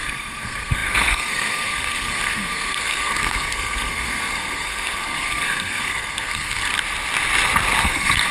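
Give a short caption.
Stormy sea surf rushing and sloshing around a camera at water level.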